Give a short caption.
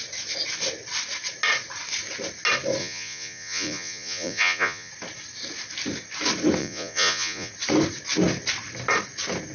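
A wooden spoon stirring and turning kunde (cowpea) leaves in an aluminium pot, with irregular knocks and scrapes against the pot. A faint steady high whine runs underneath.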